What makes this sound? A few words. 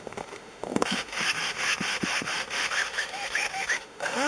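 RC plane motor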